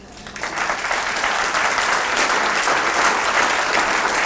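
Audience applauding, swelling over the first second and then holding steady.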